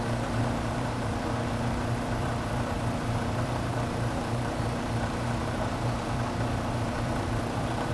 Osaka, Shitennoji Temple, Gokuraku-jodo Garden - water pump
a water pump chugging away in the peaceful Gokuraku-jodo Garden. Birds trying to break through with their chirps.
31 March, ~12:00